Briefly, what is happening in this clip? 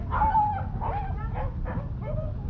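Dogs yipping and barking, many short calls in quick succession, over a low steady rumble.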